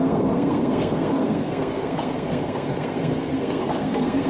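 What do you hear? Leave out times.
Bosch Classixx dishwasher running a wash programme: water spraying and sloshing inside the tub.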